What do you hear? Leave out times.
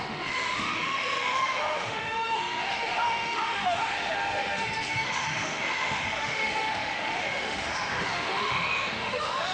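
A basketball bouncing on a hardwood court amid a steady hubbub of player and crowd voices, echoing in a gymnasium during a game.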